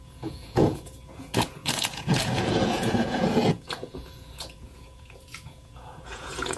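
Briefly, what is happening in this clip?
Handling noises: a sharp knock, a lighter one.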